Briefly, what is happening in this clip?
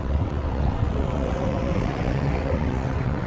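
Wind buffeting the microphone over a steady outdoor rumble.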